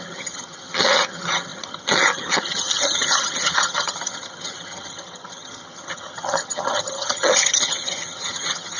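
Dachshunds digging in soil and dry pine straw: irregular scratching and rustling, with the metal tags on their collars jingling. The digging is busiest near the end.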